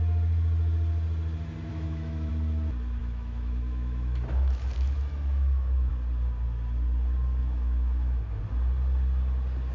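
Nissan GT-R R35's twin-turbo V6 running at low revs as the car is driven slowly onto pads on the workshop floor. The engine note shifts about two and a half seconds in, and a short burst of noise comes about a second and a half later.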